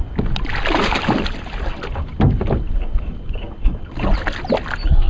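Water splashing in two bursts, about half a second in and again around three and a half to four and a half seconds in, as a hooked largemouth bass of about five pounds thrashes at the surface, with a few sharp knocks.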